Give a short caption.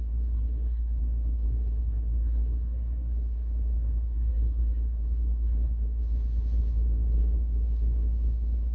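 Low, steady rumble of a car driving, heard from inside its cabin.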